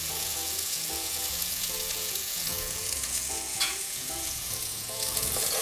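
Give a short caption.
Diced celery, carrot and onion sizzling steadily as they fry in oil in an aluminium stockpot: the soffritto starting to brown.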